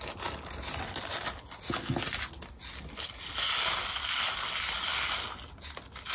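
Small clear plastic bag of diamond painting drills crinkling and rustling as it is handled, with a few small clicks. A longer, denser rustle comes from about three and a half to five and a half seconds in.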